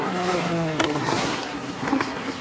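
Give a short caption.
A Land Rover Defender's engine running at low revs as it crawls over a muddy, rutted woodland track.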